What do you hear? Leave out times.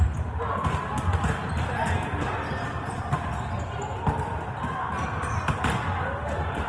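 Volleyballs being bumped, set and hit during a warm-up, with irregular sharp slaps and bounces on a hardwood gym floor, over the overlapping chatter and calls of many players.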